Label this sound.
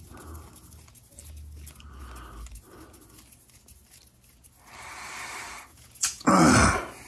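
cough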